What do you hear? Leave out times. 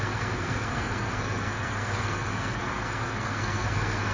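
Steady low hum under an even hiss, unchanging throughout: the background noise of a running appliance in the room.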